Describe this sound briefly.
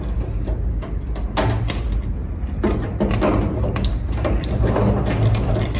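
Irregular light clicks and scrapes of a screwdriver working the screw terminals of a fire alarm panel's terminal block, loosening the data-out loop cable.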